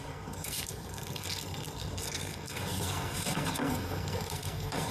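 A steel spoon stirring hot milk in a stainless steel pan as lemon juice curdles it, with liquid dripping and a few light knocks of the spoon against the pan. A low steady hum sits underneath.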